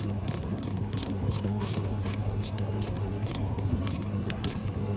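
Hand ratchet clicking in short uneven runs as a bolt on the well casing's seal is tightened, over a steady low hum.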